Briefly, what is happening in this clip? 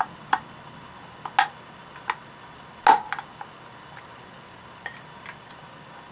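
An AA battery being pressed into the plastic battery holder of a quartz clock movement: a string of sharp clicks and knocks at uneven spacing.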